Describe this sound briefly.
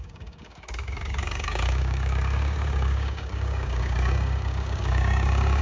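Massey Ferguson tractor's engine working under load as it pushes soil with a front dozer blade.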